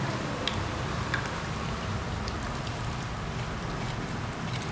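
Steady low background hum with a few faint, scattered clicks and taps from baby macaques picking fruit out of a wooden bowl.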